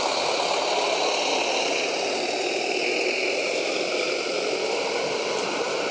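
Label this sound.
ambient noise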